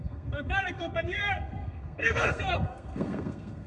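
Two drawn-out shouted calls from a distant voice, the first starting about half a second in and the second just after two seconds, like parade-ground commands to troops in formation.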